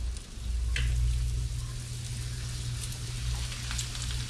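Flour-coated fish pieces frying in hot oil in a skillet: a faint sizzle with a few scattered pops, over a steady low hum.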